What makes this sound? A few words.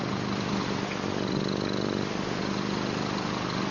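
cat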